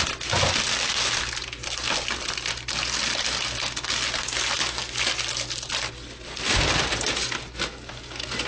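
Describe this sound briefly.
Crinkling and rustling of a bouquet's plastic wrapping as it is pulled off and handled.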